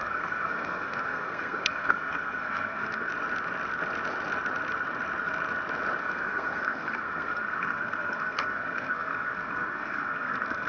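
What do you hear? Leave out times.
Steady rush of wind and tyre noise from a bicycle coasting downhill on asphalt, with a constant mid-pitched hum and a few short sharp clicks or knocks.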